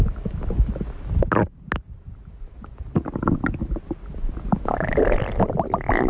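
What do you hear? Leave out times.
Stomach growling and gurgling: a run of low rumbles and wet pops.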